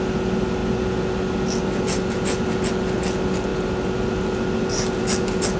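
Scissors snipping through a ponytail of weave hair pulled taut: faint short crisp snips, a run of them about one and a half seconds in and another near the end, over a steady low hum.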